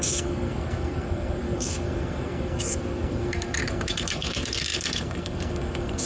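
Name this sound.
spray paint can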